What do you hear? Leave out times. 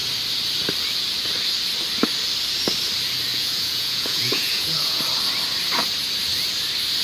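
Outdoor ambience dominated by a steady, high-pitched insect chorus, with scattered light clicks and ticks throughout.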